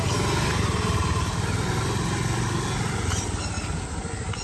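Motor scooter engine running as the scooter rides off down a dirt track, a steady low putter that slowly fades toward the end.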